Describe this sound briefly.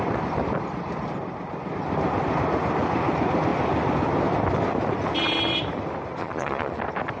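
Wind and road noise of a slow motorcycle ride heard from a chest-mounted phone, with three short vehicle-horn beeps.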